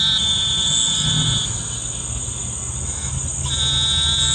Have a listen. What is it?
Sound effects > Animals
Frogs - Various; Medium Pond Ambience at Dusk
In this recording from an LG Stylus 2022, three types of frogs can be heard calling, including the American green tree and northern cricket frogs, as well as the eastern narrow-mouth toad.
croak, frogs, amphibian, wetland, croaking, bog